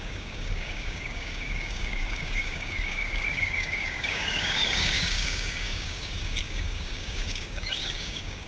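Axial Wraith RC truck's electric motor and drivetrain whining as it drives through a shallow river, with water splashing around the wheels. The whine rises in pitch about three seconds in, and the sound is loudest as the truck passes close by about four to five seconds in.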